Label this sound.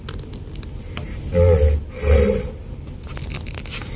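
snoring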